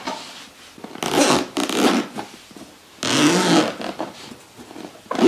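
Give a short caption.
Cardboard packaging being handled by hand: a box and its card inserts slid apart and pulled out, in a run of irregular scraping and rustling strokes.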